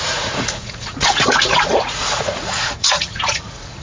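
Water splashing and sloshing in an ice-fishing hole as a walleye is let go into it, with a sharp knock about a second in and another near three seconds.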